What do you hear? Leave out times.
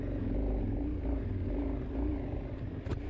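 Adventure motorcycle engine revving up and down in bursts while the bike is ridden and pushed up a steep, loose rocky climb.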